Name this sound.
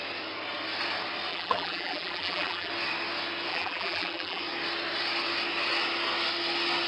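vacuum cleaner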